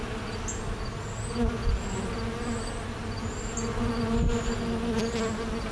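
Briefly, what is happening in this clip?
Honeybees buzzing around an open hive: a steady, wavering hum that swells as bees fly close.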